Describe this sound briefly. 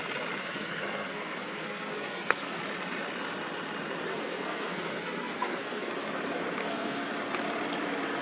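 Boat engines idling steadily in a lock chamber.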